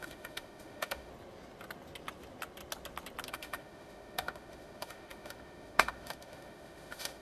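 Keystrokes on a computer keyboard: irregular clicks of typing and editing, with one sharper key strike about two-thirds of the way through.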